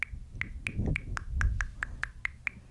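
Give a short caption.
Close-miked kissing into a microphone: many quick wet lip smacks and clicks over low muffled puffs against the mic.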